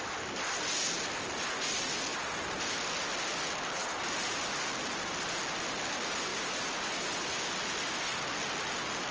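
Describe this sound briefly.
Loud, steady rush of wind buffeting the microphone of a camera mounted on an aircraft in flight.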